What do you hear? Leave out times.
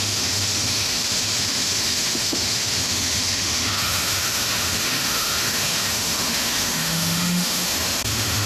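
Raw minced mutton sizzling steadily in hot oil in a steel kadai while a wooden spoon stirs it, with a low rumble underneath.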